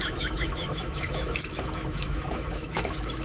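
Tap running into a bathroom sink, a steady splashing stream, with quick wet clicks as a cat drinks straight from the stream.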